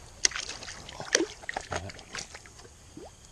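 Shallow water sloshing and splashing around hands and a giant snakehead being lowered into it for release, with a run of short sharp splashes, the loudest about a second in.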